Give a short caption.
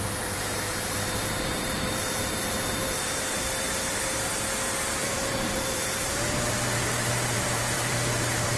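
Radio-controlled model Spitfire's motor and propeller running, heard from a camera on the wing over a rush of wind.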